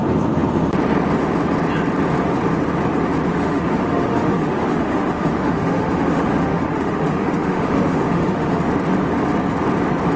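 Steady cabin noise of an Airbus A319 in flight: an even, low rush of engines and airflow heard inside the fuselage. Its tone shifts slightly about half a second in.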